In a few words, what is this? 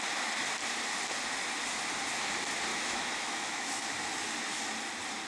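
noise drone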